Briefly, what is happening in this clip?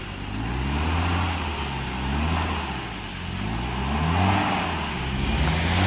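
Off-road pickup truck's engine revving in repeated surges, rising and falling several times, as the truck claws up a steep, muddy slope on a tow strap.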